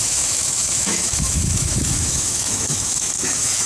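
Burger patties sizzling on a gas grill's grates over lava rock: a steady hiss with scattered crackling pops, and some low rumbling around the middle.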